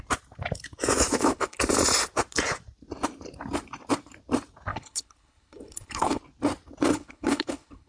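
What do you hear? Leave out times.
A person chewing and crunching crisp food close to the microphone.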